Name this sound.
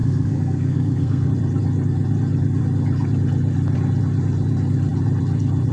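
hum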